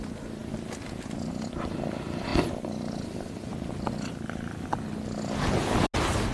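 A cat purring softly, with a few light clicks and some rustling of the satin sheet about five and a half seconds in.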